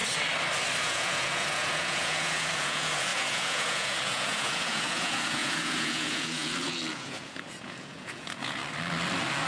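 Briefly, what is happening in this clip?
A pack of motocross bikes' engines running together, loud and dense, their pitch rising and falling as the riders rev and shift.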